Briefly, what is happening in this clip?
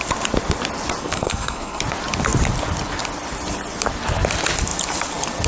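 Outdoor ambience of people talking in the background.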